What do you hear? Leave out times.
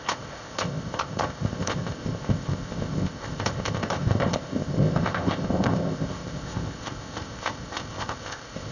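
Screwdriver working out the lid screws of a clear plastic electrical enclosure: scattered small clicks and scrapes.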